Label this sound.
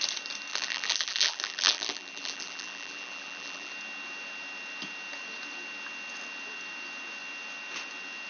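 card pack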